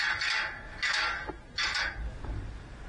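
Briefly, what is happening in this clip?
Metal ladder clanking and rattling as it is gripped and handled.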